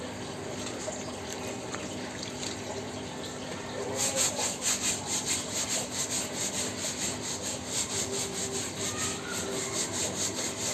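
A stiff hand brush scrubbing a fabric sofa cushion wet with dissolved detergent, in quick rhythmic strokes, about five a second, that start about a third of the way in.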